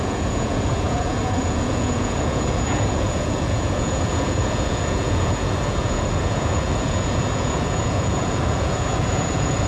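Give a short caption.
Hayabusa-class missile boat's gas turbines and waterjets running steadily as it passes at speed: a continuous deep rushing rumble with a thin, high, steady tone above it.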